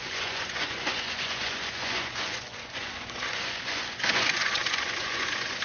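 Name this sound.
gravel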